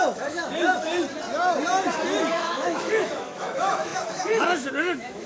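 Several people talking over one another at once, an unscripted babble of voices in a large room.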